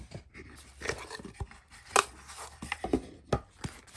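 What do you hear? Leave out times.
Knife packaging being opened and handled.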